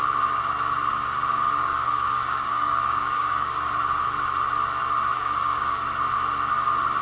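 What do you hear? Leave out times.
Small lathe running steadily, spinning a pool cue shaft, while a hand-held cutter trims the leather cue tip. The sound holds steady and unchanging.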